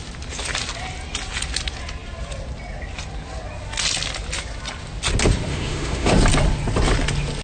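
Car front door being opened by hand: a sharp click from the handle and latch a little past halfway, then about a second of low noise as the door swings open, with light handling clicks around it.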